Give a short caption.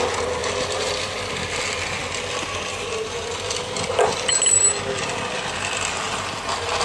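Motorised toy train in KAI livery running on plastic track: a steady whirring motor with the wheels rattling over the track.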